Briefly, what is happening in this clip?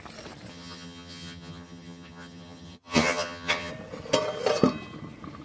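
Fish curry simmering in an aluminium pan, a low steady bubbling.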